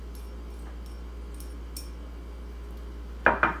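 Small kitchenware clinking faintly a few times over a steady low hum, then a couple of louder knocks near the end as a small dish is set down on the countertop.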